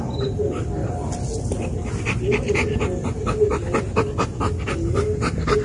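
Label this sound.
dog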